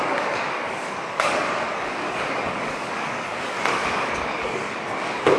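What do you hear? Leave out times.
Ice hockey practice on an indoor rink: a steady hiss of skates on the ice, broken by irregular sharp clacks and thuds of sticks striking pucks and pucks hitting the boards.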